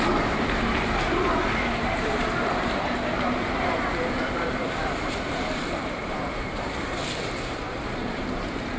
Taipower Building Station, Taipei City - SoundWalk
Taipei City, Taiwan, 7 December 2012, 16:16